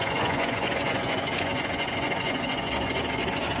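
Small steam engine (2.75-inch bore, 4-inch stroke) running steadily, with a fast, even mechanical ticking.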